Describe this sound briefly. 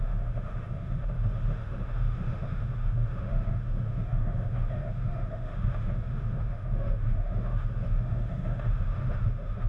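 Steady wind buffeting the microphone over the rush of water along the hull of a racing yacht heeled over and sailing hard upwind.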